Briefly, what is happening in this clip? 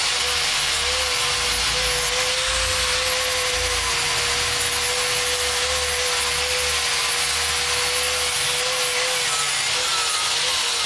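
Electric angle grinder with a flap disc running continuously, grinding the rusty steel tang of an old knife. A steady motor whine wavers a little in pitch over the grinding hiss.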